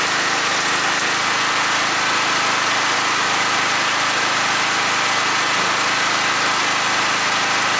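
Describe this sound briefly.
Steady, unbroken machine hiss with a faint steady whine, unchanging throughout.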